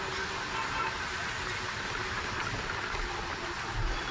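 Steady running noise of a bus: engine and road noise together, with a faint steady hum.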